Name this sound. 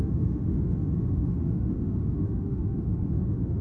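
airliner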